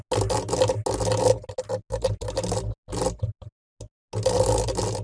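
Computer keyboard typing in irregular bursts with short gaps between them.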